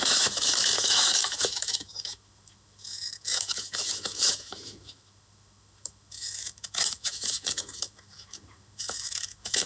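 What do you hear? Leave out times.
Scissors cutting through paper.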